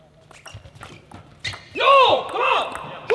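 Table tennis ball clicking off bats and table in a short rally, then a player's loud celebratory shout after winning the point: two or three long cries that rise and fall in pitch.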